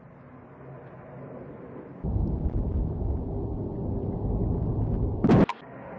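A loud low rumble starting a little over two seconds in, then a sharp, loud clatter near the end as a Siberian husky drops the water bowl it has picked up off the table onto the wooden deck.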